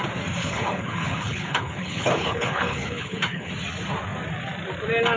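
A long metal rod stirring thick haleem in a large steel pot, with a few sharp knocks of metal on the pot's side. A steady low rumble runs underneath.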